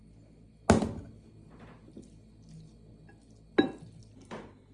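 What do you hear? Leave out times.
Kitchen clatter: a string of knocks and clinks from a pot and plate and ice cubes dropped into a tall drinking glass.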